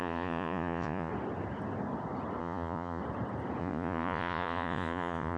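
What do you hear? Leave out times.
Road traffic at a busy intersection: a steady hum of cars idling and passing.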